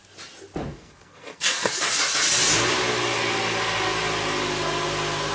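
A motor starting up, then running with a steady hum.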